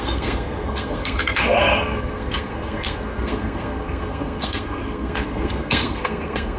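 A man chewing a mouthful of noodles: soft, irregular wet smacks and clicks of the mouth and lips, with a brief louder sound about one and a half seconds in.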